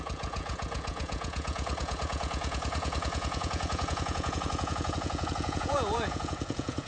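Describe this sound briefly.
Single-cylinder diesel engine of a loaded công nông farm dump truck chugging with a fast, even beat, working under load to move the truck over soft, churned ground.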